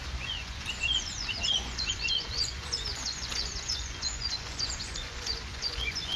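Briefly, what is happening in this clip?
Small songbirds calling with short, high chirps and twitters that come in scattered clusters, over a steady low background rumble.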